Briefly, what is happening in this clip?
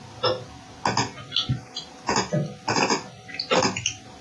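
A dozen or so faint computer mouse clicks, irregular and sometimes in quick pairs, as the on-screen calculator buttons are clicked to enter a sum.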